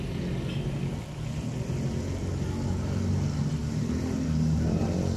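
A vehicle engine running close by with a steady low hum, growing louder and rising slightly in pitch about three and a half to four and a half seconds in.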